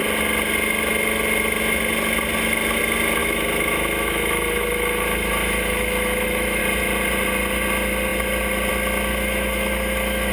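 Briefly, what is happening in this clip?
Motorcycle engine of a sidecar outfit running steadily under way.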